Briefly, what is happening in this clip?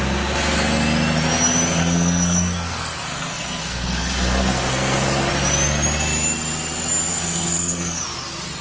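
Kenworth W900L's straight-piped Caterpillar diesel pulling up through the gears, heard from inside the cab. In each gear the engine climbs in revs with a rising turbo whistle.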